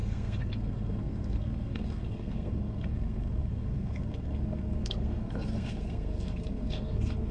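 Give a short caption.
Chewing and crunching of a fried chicken wing, with small sharp crackles scattered throughout, over the steady low rumble of a car idling, heard inside the car's cabin.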